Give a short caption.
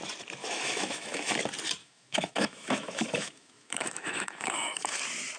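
Cardboard camera packaging being handled.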